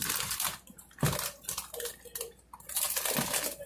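Close-up crackling and clicking of someone biting and chewing a Dairy Queen chocolate Dilly Bar, the hard chocolate coating cracking, with one sharp crack about a second in.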